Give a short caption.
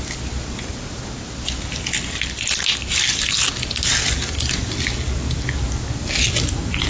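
Clear slime packed with small plastic flower charms being squeezed, folded and stretched by hand: a run of sticky crackles and crunchy pops.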